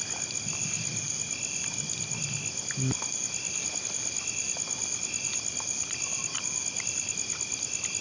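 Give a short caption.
Night insects, crickets, chirping steadily at several high pitches in overlapping pulsing trills.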